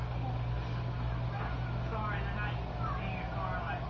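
Steady low hum, with faint voices in the background from about one and a half seconds in.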